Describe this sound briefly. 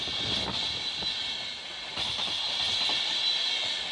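Deutsche Bahn Intercity passenger coaches rolling past close by, wheels clattering over rail joints and points with a steady high-pitched whine above the rolling noise.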